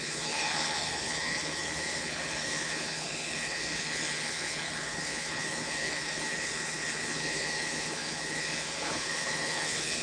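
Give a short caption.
Corded electric dog-grooming clippers running with a steady buzz as they shave down a dog's long coat.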